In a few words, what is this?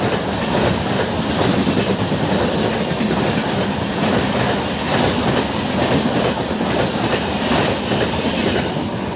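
passenger train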